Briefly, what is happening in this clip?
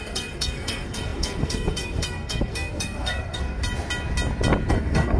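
Freight cars rolling past a grade crossing: a steady rumble and clatter of wheels on rail, under the rapid, even ringing of a RACO mechanical crossing bell.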